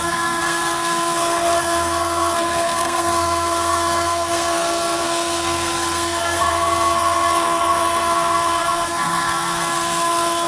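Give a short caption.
CNC milling machine's spindle and end mill cutting an aluminium plate at high speed.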